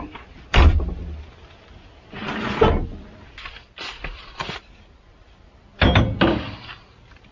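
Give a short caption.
Irregular knocks, clicks and thuds of objects being handled.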